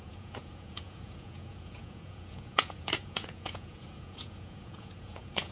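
A deck of oracle cards being handled and shuffled by hand: scattered soft card flicks and snaps, with a sharper cluster about halfway through and a few more near the end, over a steady low hum.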